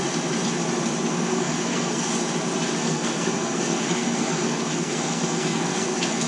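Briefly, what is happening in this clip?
Sharp metallic clicks and taps of a tool and fingers on a water-line hose fitting.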